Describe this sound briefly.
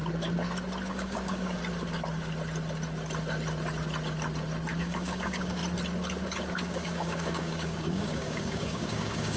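Sherp amphibious ATV's diesel engine running at a steady speed.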